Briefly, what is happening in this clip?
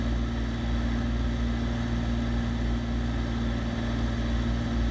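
Cessna TU-206D's turbocharged six-cylinder piston engine and propeller running steadily in flight: an even, unbroken drone with a constant hum.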